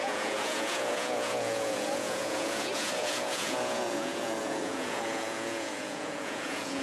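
Off-road 4x4's engine running at high, steady revs as it ploughs through a water crossing, with water rushing and splashing around the wheels. The engine note drops near the end.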